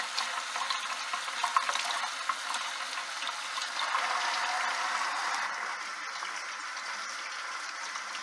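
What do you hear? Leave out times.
Kitchen faucet running into a stainless steel sink as vegetables are rinsed and scrubbed by hand under the stream, with water splashing off the hands and produce.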